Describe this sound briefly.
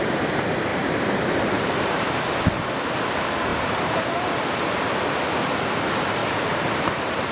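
Ocean surf breaking and washing up a sandy beach, a steady rushing noise.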